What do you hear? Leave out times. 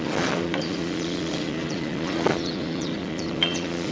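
A steady engine drone, like a diesel idling, runs throughout.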